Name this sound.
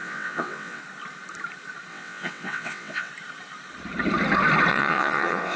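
scuba regulator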